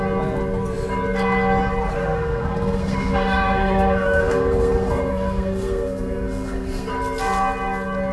Berlin, Reuterplatz, church bells - berlin, reuterplatz, church bells
Standing at a children playground on a winter sunday at noon. The sounds of church bells - first from the Christophorus church nearby then followed by Nicodemus church in the distance. In the background the sounds of children playing and the city traffic.
soundmap d - social ambiences and topographic field recordings
Berlin, Germany, December 2011